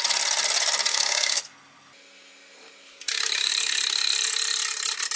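Wood lathe turning a wood blank with a turning tool cutting the spinning wood: a steady, fast, fine ticking. It stops for about a second and a half about one and a half seconds in, then resumes.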